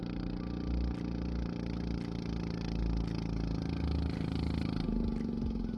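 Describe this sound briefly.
Klotok boat's inboard diesel engine running steadily.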